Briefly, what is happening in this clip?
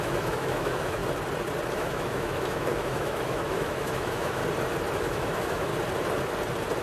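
Heavy thunderstorm rain drumming steadily on a car's roof and windows, heard from inside the car, with a low rumble underneath.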